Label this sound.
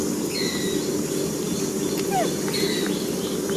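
bird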